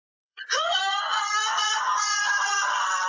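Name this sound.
scream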